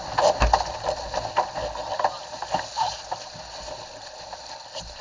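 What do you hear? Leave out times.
Water rushing and splashing along the hull of a Cherub sailing skiff moving fast, with many sharp slaps and knocks of waves and spray.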